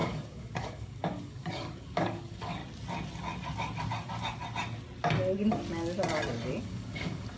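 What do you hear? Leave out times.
A spatula scraping and knocking against a stainless-steel pan in repeated, irregular strokes as a browning spice mixture is stirred, with the mixture sizzling as it fries.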